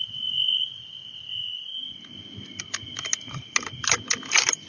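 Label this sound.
rifle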